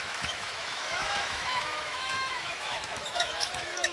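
Courtside game sound of a basketball game in an arena: steady crowd noise, with a ball dribbling and faint short sneaker squeaks on the hardwood floor.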